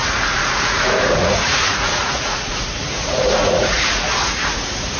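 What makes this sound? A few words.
squeegee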